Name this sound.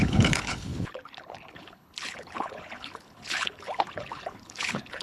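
oar splashing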